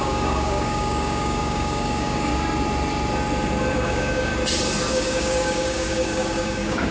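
An MTR M-train electric multiple unit standing at an underground platform, its onboard equipment humming steadily with several steady tones. About four and a half seconds in, a hiss starts suddenly. Near the end, the train doors and platform screen doors shut with a thump.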